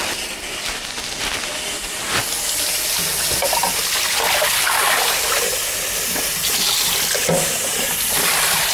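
Water running steadily, as from a kitchen tap, with a few clinks and knocks.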